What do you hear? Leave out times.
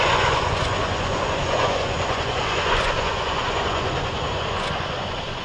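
Boeing CH-47 Chinook tandem-rotor helicopter in flight, its sound fading as it flies away.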